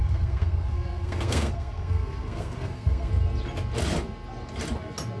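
Juki industrial sewing machine stitching in a long run, stopping briefly about two and a half seconds in, then running again in a short burst before winding down. There are two brief scuffs, about two seconds apart.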